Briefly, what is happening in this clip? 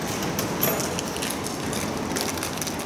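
Irregular mechanical clicks and taps over steady background noise.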